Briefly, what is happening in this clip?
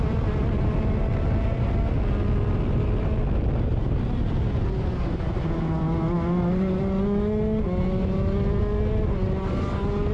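Onboard sound of a ROK Shifter kart's 125cc two-stroke engine at racing speed.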